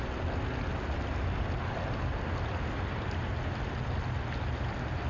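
Steady outdoor ambience: an even rushing hiss over a low rumble, with no distinct knocks or rhythm.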